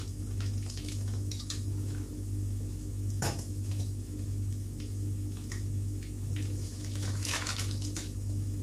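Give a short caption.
Disposable plastic piping bag crinkling and rustling in the hand as cream is squeezed out, over a steady low hum.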